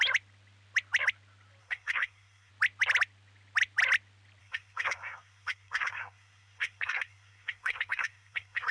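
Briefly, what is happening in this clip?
Quail calling: loud, short, sharp notes repeated in twos and threes.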